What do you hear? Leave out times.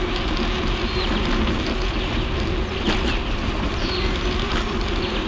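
Steady riding noise from a bicycle picked up by a handlebar-mounted GoPro Hero 9: tyre rumble on the concrete and paver path mixed with wind on the microphone, with a few faint knocks over the path's joints.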